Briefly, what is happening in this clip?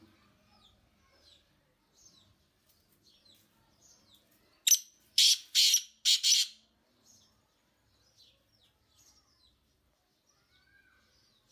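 Caged black francolin calling.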